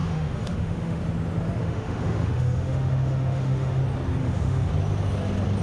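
City street traffic: motor vehicle engines running close by in slow, congested traffic, with a steady low engine drone through most of it.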